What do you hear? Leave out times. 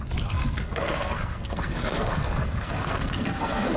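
Wind rumbling on the microphone, with water splashing and dripping from kayak paddle strokes.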